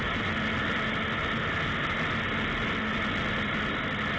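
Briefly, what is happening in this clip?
Honda CBR1000RR sportbike's inline-four engine running at highway speed under a heavy rush of wind on the onboard microphone.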